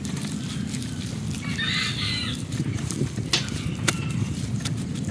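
A chicken gives one short call about one and a half seconds in, over a faint low rumble and a few light clicks.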